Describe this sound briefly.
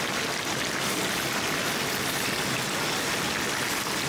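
Hot oil sizzling steadily around a whole chicken frying in a pan.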